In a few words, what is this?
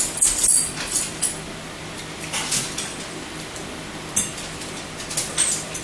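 cutlery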